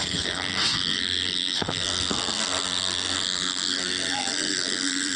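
Small DC toy motor spinning a plastic propeller: a steady high-pitched buzzing whine, with a few light clicks over it.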